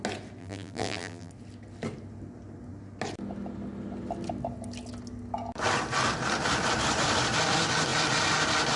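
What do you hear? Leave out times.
A few sharp clatters and knocks of a utensil against a plastic mixing bowl.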